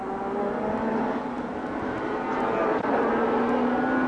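Alfa Romeo 155 V6 TI touring cars' V6 engines running at high revs on track, several engine notes together, their pitch climbing slowly as the cars accelerate.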